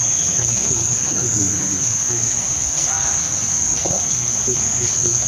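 Steady, high-pitched chorus of insects in the trees, running without a break.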